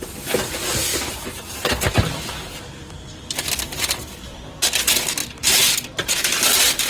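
A cardboard gift box being handled and its lid opened, with a sharp knock about two seconds in, then tissue paper crinkling and rustling in several short bursts as it is unwrapped.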